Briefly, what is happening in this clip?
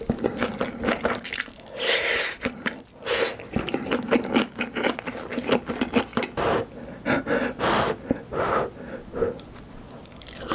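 Close-miked eating of cheesy corn: irregular wet chewing, biting and soft crunching of cheese and corn kernels.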